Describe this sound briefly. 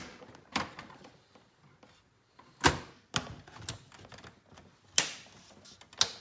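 Plastic and sheet-metal parts of an HP small-form-factor desktop case clicking into place, the optical drive and case being fitted together by hand. About eight sharp clicks and knocks come at irregular intervals.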